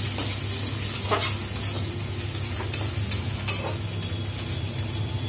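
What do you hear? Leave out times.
Chopped onions and green peas sizzling in a kadai on a gas stove while a metal spoon stirs them, scraping and clinking against the pan many times.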